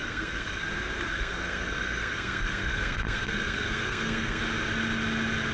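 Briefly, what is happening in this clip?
Scania G490 concrete mixer truck's 13-litre straight-six engine and drum drive running steadily.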